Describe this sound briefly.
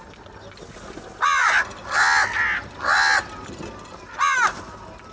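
A flock of house crows cawing.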